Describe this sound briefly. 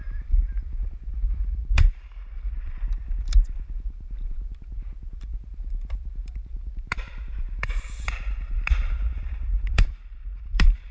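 Shotgun shots on a driven game shoot.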